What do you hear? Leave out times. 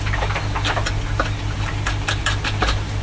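Light, irregular metallic clicks and taps from camshaft bearing caps being handled and set onto a cylinder head over the camshaft.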